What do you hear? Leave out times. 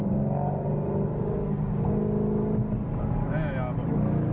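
A 5.7 Hemi V8 engine heard from inside the car's cabin while driving, its note rising and falling several times as it accelerates and shifts, with a few sharp pops.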